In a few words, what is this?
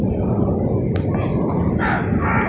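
crow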